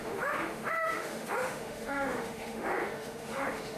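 A newborn puppy crying just after birth: a run of about seven short, high, squeaky cries, one every half second or so, growing fainter toward the end.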